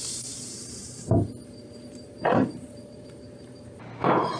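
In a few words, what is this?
sizzling meat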